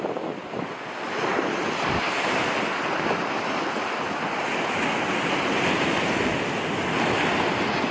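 Rough storm surf breaking and washing over rocks and sand, with wind buffeting the microphone. It gets louder about one and a half seconds in as the waves come in and stays steady after.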